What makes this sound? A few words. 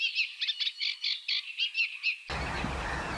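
animal chorus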